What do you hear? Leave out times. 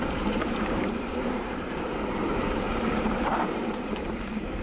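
Riding noise picked up by a helmet-mounted action camera on a gravel trail: tyres rumbling and crunching over gravel and wind on the microphone, with scattered knocks and rattles over bumps.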